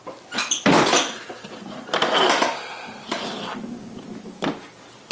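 Handling noise as the plastic parts of a disassembled Starlink dish are moved about: a knock about half a second in, a longer scraping rustle in the middle, and a few faint clicks near the end.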